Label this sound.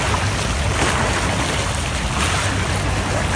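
waves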